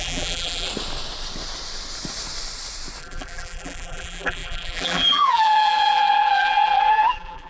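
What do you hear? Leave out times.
Lesli Blitzies Tieftonheuler shell tube.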